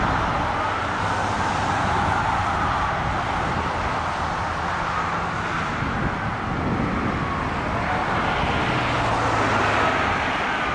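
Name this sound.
siren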